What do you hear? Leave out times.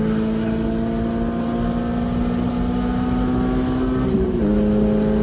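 Porsche Cayman GT4's flat-six with an open exhaust, heard onboard at racing speed.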